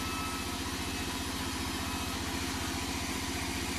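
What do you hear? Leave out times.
Large vertical band saw running steadily, its blade sawing a teak plank, a constant loud machine drone with a hiss of the cut.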